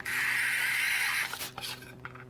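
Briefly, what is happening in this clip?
Cordless drill running a carbide-tipped Snappy countersink bit into melamine board.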